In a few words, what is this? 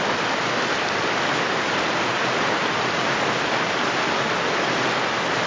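stream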